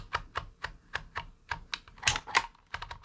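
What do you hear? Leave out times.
Dymo Omega embossing label maker.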